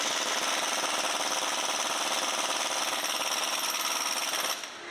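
Pneumatic impact wrench hammering away at a pickup's rear-wheel lug nuts to take the wheel off, a continuous rattle that stops about five seconds in.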